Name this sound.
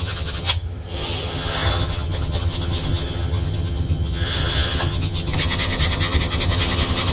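hand file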